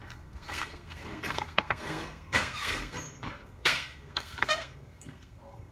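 An Oreo choco roll cake cardboard box being handled, with several short bursts of rustling and a few sharp clicks, over chewing.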